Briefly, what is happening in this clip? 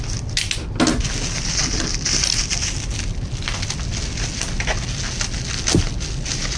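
Plastic packaging crinkling and rustling as a parcel is unwrapped by hand. The parcel is a black plastic mailer bag with bubble wrap inside. Many small crackles run through it, with a few sharper snaps.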